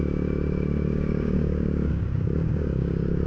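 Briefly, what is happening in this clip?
Yamaha Vixion's single-cylinder four-stroke engine running steadily at moderate revs while riding in traffic.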